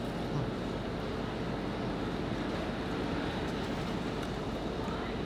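Steady street traffic noise: the even rumble of motor vehicles on a city street.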